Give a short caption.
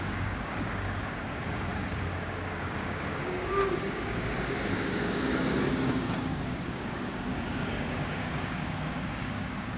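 Distant BK 117 rescue helicopter approaching, a faint steady engine drone mixed with road traffic.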